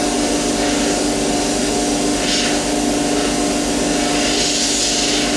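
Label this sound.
airbrush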